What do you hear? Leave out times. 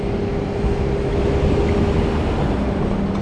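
Street traffic.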